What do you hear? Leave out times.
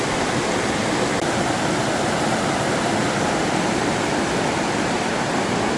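Steady rush of a mountain trout stream's current flowing over shallow rocky riffles.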